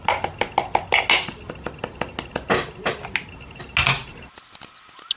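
Makeup products being handled on a table: a string of light, irregular clicks and taps from compacts, cases and brushes being set down and picked up, then a brief hush near the end.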